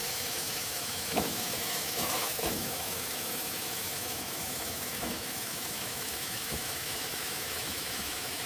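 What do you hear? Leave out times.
Bacon strips sizzling in a nonstick frying pan over a propane camp stove, a steady frying hiss broken by a few short knocks as more strips go in.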